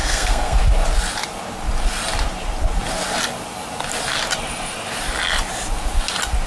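Deshedding brush with a metal comb blade drawn through a cat's fur: about a dozen short scratchy strokes, one or two a second. Low bumps and rumble sit underneath, loudest right at the start.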